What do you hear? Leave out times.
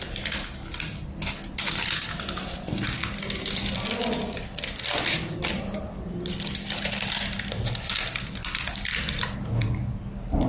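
Aluminium foil tape and its paper backing crinkling and rustling in the hands as the tape is wrapped around a fibre optic cable and the backing is peeled off, in irregular bursts.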